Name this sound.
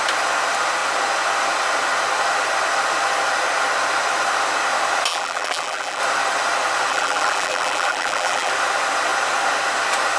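fan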